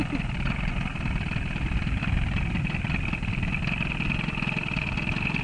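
Small boat's outboard motor idling with a steady low rumble and a constant higher whine over it.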